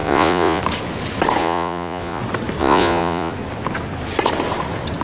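Tennis rally on a hard court: four sharp racket strikes on the ball, about one and a half seconds apart, with fainter ball bounces and footsteps between them.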